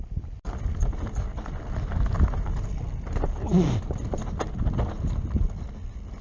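Mountain bike descending a rough gravel and rock trail: tyres crunching over loose stones while the frame, chain and suspension rattle and knock over the bumps.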